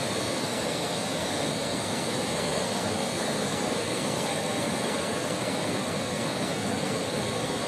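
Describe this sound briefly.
Sea surf: rows of small waves breaking close in and washing up a flat sandy beach, a steady rushing noise with no pauses.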